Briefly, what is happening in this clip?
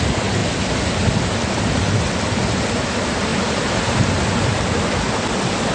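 Shallow rocky stream rushing over flat stones and small stepped cascades: a steady, loud rush of water with no let-up.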